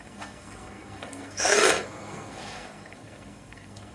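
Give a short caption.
Electric screwdriver driving a wood screw through a wooden bracket into wood wall panelling.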